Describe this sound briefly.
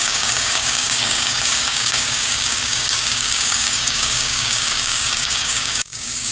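Oysters on kelp sizzling and steaming in a frying pan, partly under a loose aluminum-foil cover: a steady sizzling hiss.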